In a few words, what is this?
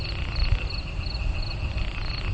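cricket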